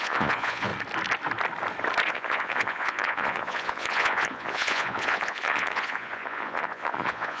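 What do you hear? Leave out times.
Water rushing and splashing against a sailing dinghy's hull as it sails through chop, a surging hiss that swells and falls unevenly, with many small spattering ticks of spray.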